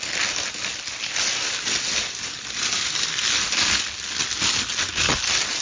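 Plastic packaging crinkling and rustling as a pop-it fidget toy is opened, with one sharp click about four and a half seconds in.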